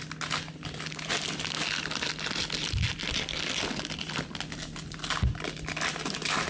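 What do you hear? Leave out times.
Trading card packs being torn open and their wrappers crinkled, in long stretches of crackling, with a few sharp knocks in between.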